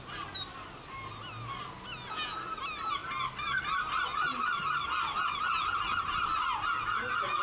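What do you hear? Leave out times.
Herring gulls calling.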